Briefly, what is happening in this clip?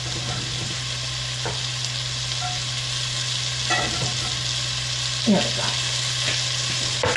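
Pot barley and onion toasting in olive oil: a steady frying sizzle that grows slowly louder, over a low steady hum.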